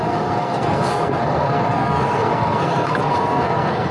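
Steady machinery noise with a thin steady whine over it, cutting off abruptly at the end.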